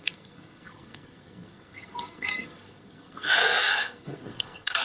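A single breathy hiss of a person's breath at the mouth while smoking a cigarette, lasting under a second, about three and a half seconds in, amid quiet room tone.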